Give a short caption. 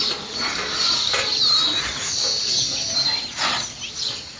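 Murrah buffalo being milked by hand: squirts of milk hitting a steel pail at an irregular pace.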